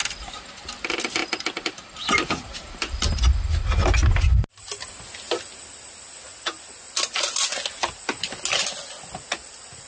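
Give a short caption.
Sharp knocks of a tool striking bamboo, in short clusters of several strikes with pauses between.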